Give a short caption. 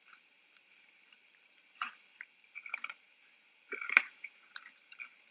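Red deer feeding at a feeder: irregular crunching and rustling from their eating, coming in short clusters with brief quiet gaps.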